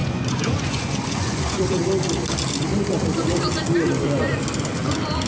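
Moored passenger boat's engine running as a low steady rumble, with indistinct voices of people talking nearby in the middle.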